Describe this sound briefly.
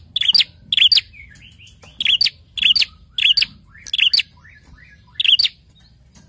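Caged prenjak calling.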